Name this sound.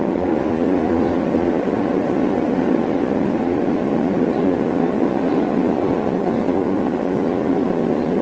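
engine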